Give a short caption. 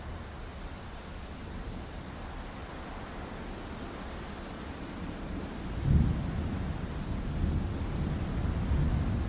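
Thunderstorm: steady rain with rolling thunder.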